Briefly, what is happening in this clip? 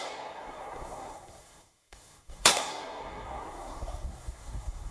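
FN Five-seveN pistol firing 5.7x28mm rounds.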